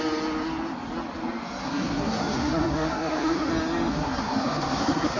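A pack of Rotax Max 125cc two-stroke racing karts running through a corner, several engines buzzing together. The sound dips briefly about half a second in, then grows louder as more karts come through.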